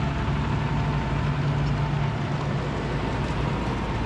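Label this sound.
tractor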